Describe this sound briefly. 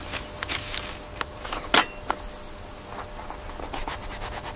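Plastic medical supplies and packaging handled on a table.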